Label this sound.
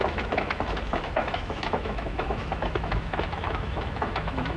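hooves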